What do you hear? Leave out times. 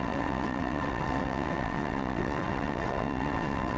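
Running sound inside a Kintetsu 5211-series electric motor car (Mo 5212) travelling at a steady speed. There is an even rumble of wheels on rail, with steady whining tones over it.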